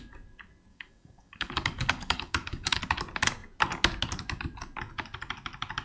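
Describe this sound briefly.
Typing on a computer keyboard: quick runs of keystrokes broken by short pauses, as a line of code is entered.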